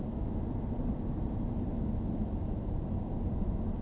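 Steady low rumble of road and engine noise inside a moving car's cabin at cruising speed.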